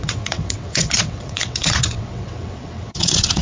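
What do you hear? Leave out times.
Hands crinkling and rustling clear plastic photocard sleeves and peeling sticky tape while packing photocards.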